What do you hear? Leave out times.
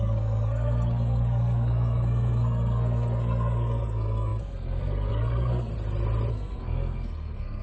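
A vehicle engine running, its level swelling and dipping unevenly.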